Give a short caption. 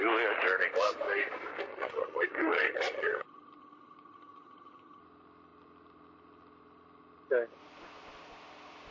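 Light aircraft's engine and propeller droning steadily in the cockpit.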